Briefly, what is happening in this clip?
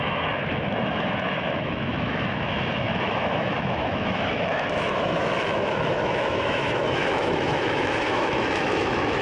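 Lockheed Martin F-35B's jet engine and lift fan roaring steadily in a STOVL hover, with a whine running through the roar.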